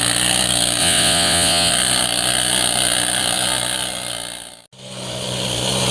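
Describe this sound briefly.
Pneumatic needle scaler running against the steel armour of a tank, hammering off rust and old paint.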